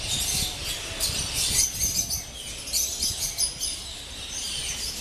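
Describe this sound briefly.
A dense flock of caged small birds, canaries among them, chirping and singing together in rapid, overlapping trills.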